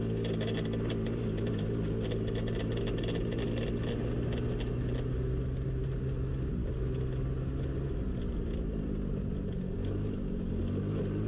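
Go-kart engine running at a steady speed under way, with scattered rattling clicks. The engine note drops about seven and a half seconds in and climbs again near the end.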